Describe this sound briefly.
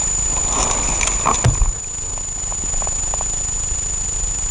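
Running through forest undergrowth with a body-worn camera: scattered footfalls, snapping twigs and knocks of gear against the camera.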